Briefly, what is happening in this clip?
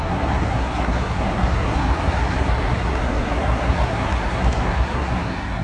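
Shinkansen N700S bullet train passing at speed.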